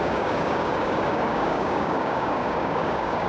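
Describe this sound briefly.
Steady city road traffic noise of cars moving around a bicycle in mixed traffic.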